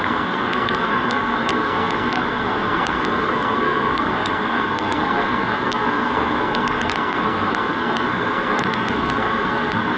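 Steady rush of air over the canopy of a PIK-20B glider in flight, heard inside the cockpit, with no engine. Faint scattered clicks sit over it, and one sharper click comes about half a second in.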